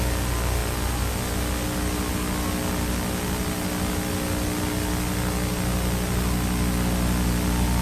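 Steady electrical mains hum with hiss and a thin high whine: the noise floor of an analog video recording, with no other sound.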